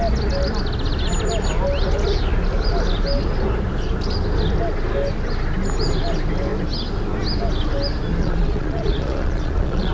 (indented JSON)
{
  "title": "Groß Neuendorf, Oder - Ufer / river bank",
  "date": "2010-05-23 12:40:00",
  "description": "am Ufer / river bank, insects, frogs, birds, people talking, ambient",
  "latitude": "52.70",
  "longitude": "14.41",
  "altitude": "9",
  "timezone": "Europe/Berlin"
}